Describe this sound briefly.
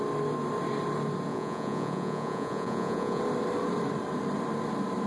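Steady mechanical hum: a constant drone with one steady higher tone over an even background hiss, unchanging throughout.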